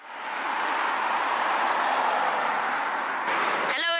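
Steady rush of road traffic, fading in over the first half-second.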